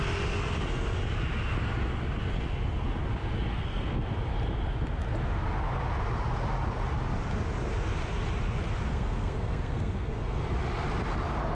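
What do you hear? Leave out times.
Wind buffeting the microphone of a bike-mounted action camera on a moving bicycle, a steady low rumble. Road traffic passes alongside, with a few vehicles swelling up and fading away.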